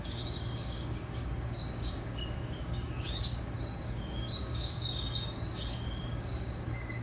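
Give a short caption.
Young male Russian canaries singing: a continual run of varied chirps and trills, with a few held whistled notes, over a steady low hum.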